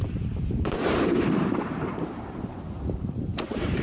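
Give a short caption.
Consumer reloadable canister shells fired from mortar tubes and bursting in the air: a string of sharp, irregularly spaced bangs over a steady low rumble.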